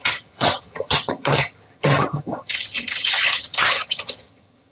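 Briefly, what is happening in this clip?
Hands opening a box of Upper Deck SPx hockey cards and tearing into a card pack.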